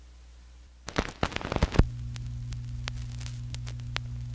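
Stylus of an Empire 4000 cartridge set down on a worn vinyl LP on a Dual 1249 turntable, heard through the direct phono signal. A burst of clicks and thumps comes about a second in as it lands, followed by lead-in groove crackle and scattered ticks over a steady low hum.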